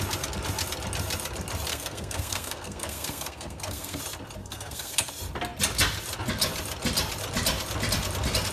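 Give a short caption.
Rumley OilPull 16-30 H two-cylinder kerosene tractor engine running with a rapid, even firing beat, on its first run after the magneto was retimed.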